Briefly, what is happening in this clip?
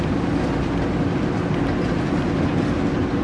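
Diesel locomotive running steadily, heard from inside its cab as the train rolls along the track, with a steady low hum under the wheel and rail noise.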